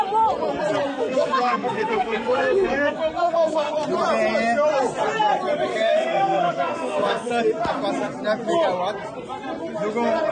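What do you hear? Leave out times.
Several people talking at once at close range: overlapping, unclear chatter of a small crowd.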